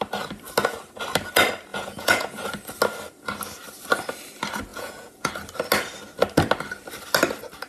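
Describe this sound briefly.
Hand-held steel lever-type can opener cutting around the lid of a tin can.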